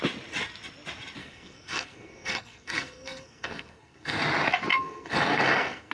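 Steel hoe blade chopping and scraping through soil and weeds while weeding a sweet potato bed: a run of short, quick strokes, then two longer, louder scrapes about two-thirds of the way in.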